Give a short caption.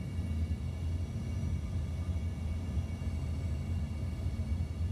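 Jet airliner cabin noise during the approach with flaps extended: a steady low rumble of airflow and engines.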